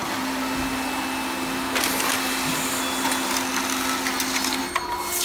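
Desktop laser printer running a print job: a steady motor hum, with a second tone joining after a second or so, and several sharp clicks as the page is fed through and out.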